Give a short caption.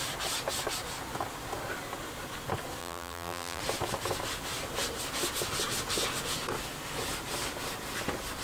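A small sponge rubbing back and forth over a plastic engine cover in quick, faint wiping strokes.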